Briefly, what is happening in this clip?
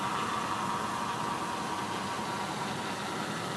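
Distant mini crop-spraying helicopter droning faintly.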